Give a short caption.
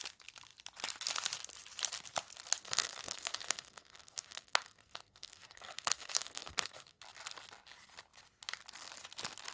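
Clear cellophane candy bag crinkling in the hands as its gathered neck is handled and tied with a ribbon.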